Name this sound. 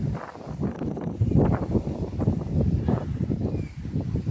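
bird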